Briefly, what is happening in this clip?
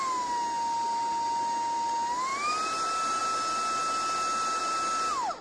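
Cordless stick vacuum's motor running with a steady high whine, switched between its two speeds.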